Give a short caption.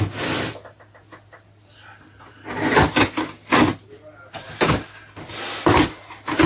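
Cardboard shipping box being opened by hand: packing tape being cut and pulled, with cardboard scraping and rustling.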